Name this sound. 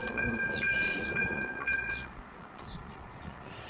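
crossing bell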